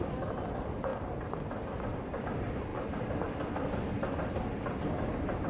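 Close handling noise: rustling and small irregular clicks and knocks as a hand rummages in a bag while the phone's microphone is jostled, over a steady low rumble.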